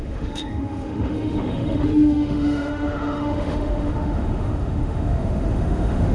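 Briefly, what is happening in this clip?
Fabbri Booster thrill ride in motion, heard from the rider's seat: a steady mechanical hum from the rotating arm's drive under a dense rumble of wind rushing over the microphone.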